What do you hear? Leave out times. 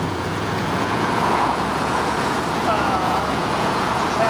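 Road traffic running past.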